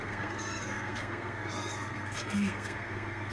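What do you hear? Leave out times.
Three-week-old kittens mewing: three short, high-pitched calls that rise and fall, over a steady low hum.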